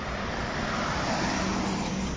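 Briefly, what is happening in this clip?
A slow column of hearses driving past close by, one after another: a steady hum of engines and tyres on the road that swells as each car passes.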